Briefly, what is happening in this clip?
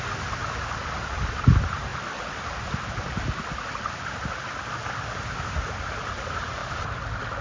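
Steady hiss of circulating swimming-pool water.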